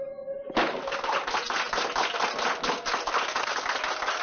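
A crowd clapping, starting abruptly about a second in and going on steadily as a dense patter of many hands.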